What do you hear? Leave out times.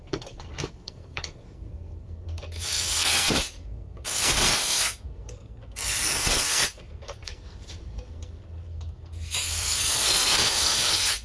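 Compressed air hissing out in four bursts at the air compressor's brass quick-connect coupler as the air hose is pushed on and worked into place.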